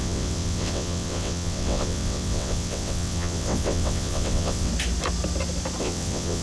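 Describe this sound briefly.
Screwdriver working the wire-terminal screws of a Renogy Rover 20 A MPPT solar charge controller.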